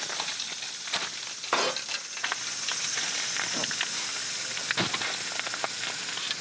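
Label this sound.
cicadas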